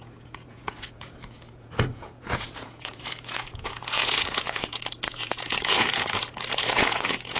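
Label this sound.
foil wrapper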